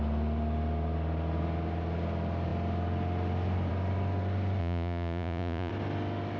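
Speedboat engine running hard at a steady pitch, heard from aboard the boat, as it tows a water-skier up out of the water. Rushing wind and water noise runs under it.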